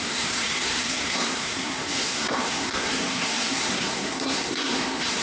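Food frying with a steady sizzle, with about three short scrapes or knocks of a cooking utensil, near the middle and a little after.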